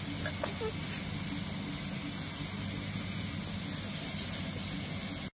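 Steady high-pitched chorus of night insects over a grassy field, with a single sharp click about half a second in; the sound cuts off suddenly near the end.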